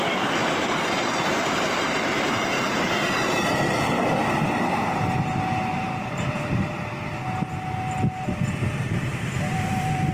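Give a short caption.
A level-crossing warning alarm alternates between two tones.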